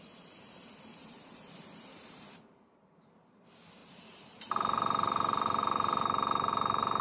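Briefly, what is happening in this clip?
Compressed air hissing from a marker-pen airbrush in two spurts.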